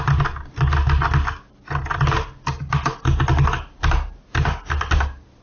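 Typing on a computer keyboard: several quick runs of keystrokes separated by brief pauses.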